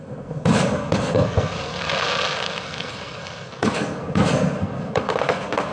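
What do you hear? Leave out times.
Aerial fireworks shells bursting: about a dozen sharp bangs at uneven intervals, some coming in quick clusters.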